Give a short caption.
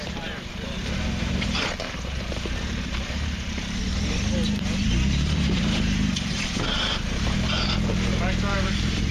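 Jeep Wrangler engine running at low revs as it crawls over rocks.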